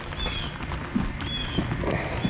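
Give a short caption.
Footsteps and handling knocks as someone walks across a porch.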